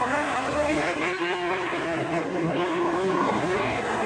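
Several dirt-track race car engines running hard at once, their pitches rising and falling independently as the cars accelerate and lift off.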